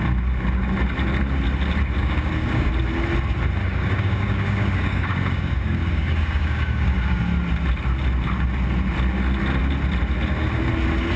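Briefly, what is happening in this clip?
Street stock race car's engine running hard at racing speed, heard loud from on board.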